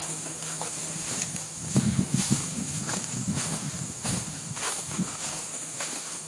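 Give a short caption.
Footsteps through dry pasture grass.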